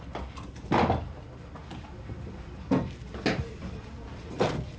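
A few short knocks and thumps of furniture as a man is seated in an office chair at a desk, the loudest about a second in and three lighter ones later.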